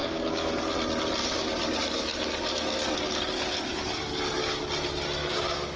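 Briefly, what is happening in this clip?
Rotary engines of Sopwith First World War scouts (Pup and Triplane) running in flight, a steady droning engine note, with airshow public-address commentary faintly in the background.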